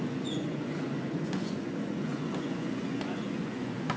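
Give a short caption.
A steady low engine-like hum, with a few sharp knocks of a basketball bouncing on the concrete court and a couple of brief high chirps.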